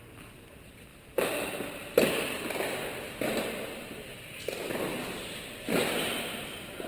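Tennis ball hits in a rally, five sharp strikes about a second apart after a quiet start, each echoing through a large indoor tennis hall.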